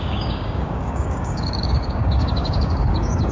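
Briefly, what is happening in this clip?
Birds chirping and trilling in short high calls over a steady low outdoor background noise.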